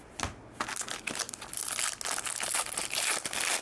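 A trading card pack's wrapper being torn open and crinkled in the hands: a single sharp click about half a second in, then dense crackling from about a second in.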